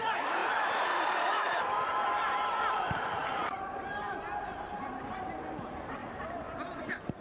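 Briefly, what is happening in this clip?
Football stadium sound: players' shouting voices over crowd noise.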